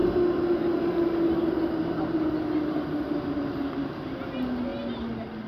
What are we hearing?
Soundscapes > Urban
Tram moving near station